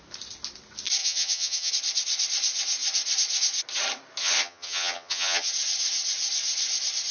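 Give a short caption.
Masking tape being handled, torn and rubbed down onto a wooden drawer front in irregular scratchy bursts.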